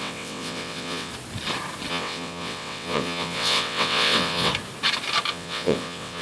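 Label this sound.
footsteps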